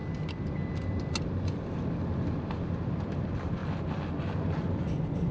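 Car running on the road, its engine and tyre noise a steady low rumble heard inside the cabin. A few light clicks and rattles sound over it, the sharpest about one and a half seconds in, where a faint high whine also cuts off.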